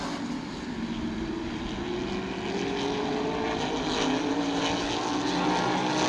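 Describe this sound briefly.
Open-wheel modified race cars' engines running hard around a short oval.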